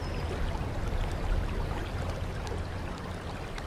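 Water trickling and running steadily from a small fountain into a stone basin, with scattered light drips.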